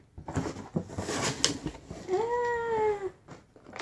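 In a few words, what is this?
cat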